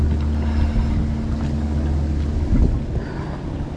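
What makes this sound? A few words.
boat motor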